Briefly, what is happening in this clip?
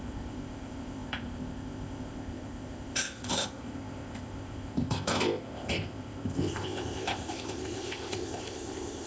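Steel pots, lids and a metal spoon knocking and clinking on a gas stove.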